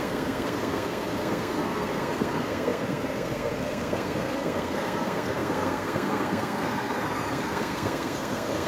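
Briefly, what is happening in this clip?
Floodwater rushing and churning across a road and around tree trunks, a steady, unbroken rush of water.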